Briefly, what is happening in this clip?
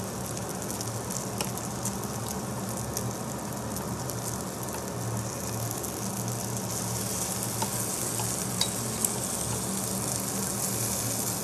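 Marinated duck meat sizzling steadily on a hot Korean barbecue grill plate.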